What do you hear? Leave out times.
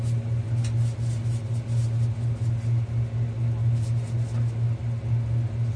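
Steady low machine hum with a few faint clicks over it.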